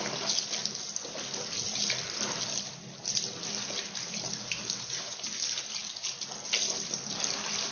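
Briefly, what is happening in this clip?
A towel being hand-washed in a sink of soapy water: splashing and sloshing as it is scrubbed and squeezed, over water running from the tap.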